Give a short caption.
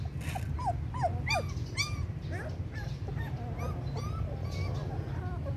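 Young puppies whimpering.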